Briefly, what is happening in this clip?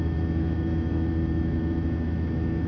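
Boeing 737-800 in flight, heard from inside the cabin beside the wing: its CFM56-7B turbofan engines running with a steady drone, a strong low hum and several steady tones above it.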